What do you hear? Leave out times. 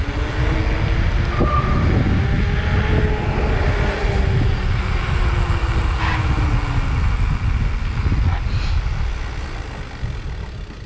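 Mountain bike rolling fast down a paved street: wind rushing over the camera and the knobby tyres humming on the asphalt.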